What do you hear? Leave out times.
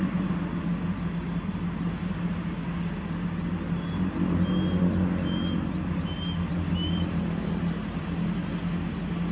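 Diesel engines of a Mitsubishi light dump truck and a Komatsu PC200 excavator running at a quarry.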